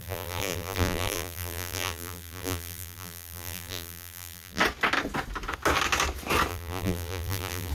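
Floor mopping with a wet mop and bucket: irregular light knocks and clicks, about one every two-thirds of a second at first, then a quieter stretch and another cluster of knocks, over a low steady hum.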